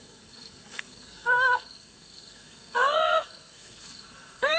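Three short calls, each rising then falling in pitch, over a steady high chirping of crickets.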